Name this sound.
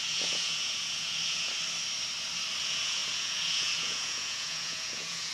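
fireworks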